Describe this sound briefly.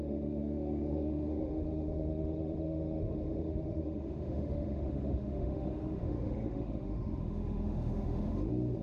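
Honda CBR1000RR Fireblade's inline-four engine pulling the bike along, its pitch climbing and falling with the throttle.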